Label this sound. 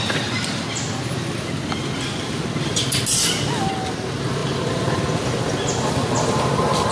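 monkey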